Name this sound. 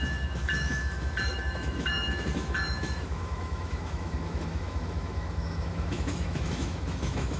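freight train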